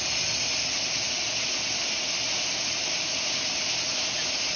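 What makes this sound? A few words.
tractor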